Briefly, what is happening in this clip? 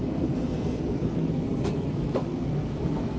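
Steady low rumble of engine and airflow inside the cabin of an Airbus A320 airliner in descent, heard from a window seat.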